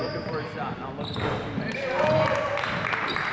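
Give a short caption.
Basketball being dribbled on a hardwood gym floor, with sneakers squeaking and players' voices calling out, all echoing in the large hall.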